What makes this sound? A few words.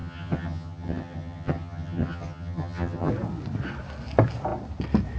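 footsteps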